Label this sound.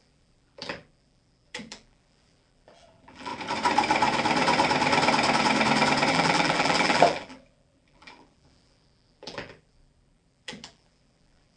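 sewing machine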